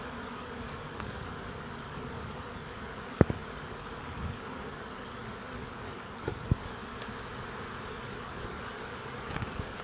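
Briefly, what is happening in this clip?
Many honeybees buzzing steadily in flight around the hive entrances. A few short sharp clicks stand out above the hum.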